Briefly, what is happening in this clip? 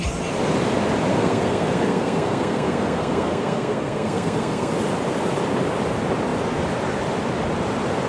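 Ocean surf: waves breaking and washing in as a steady rushing noise, with wind on the microphone.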